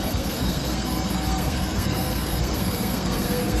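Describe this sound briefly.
Jet aircraft engines running with a steady, unbroken rush of noise and a faint high whine.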